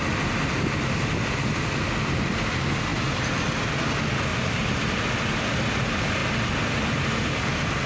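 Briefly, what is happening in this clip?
Steady road noise inside a car's cabin at motorway speed: a low rumble of tyres and engine with a hiss over it, the tyres running on a wet road.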